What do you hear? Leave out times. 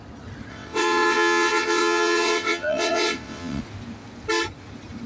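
A two-note vehicle horn honking on a moving road: two short toots.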